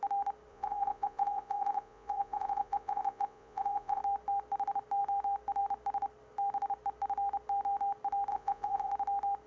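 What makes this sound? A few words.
Morse code tone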